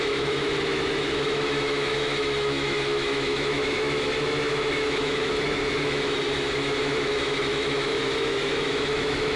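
Syma X5C quadcopter's four small brushed motors and propellers whining steadily in flight, picked up loud and close by the drone's own onboard camera. The pitch wavers slightly as the motors adjust thrust.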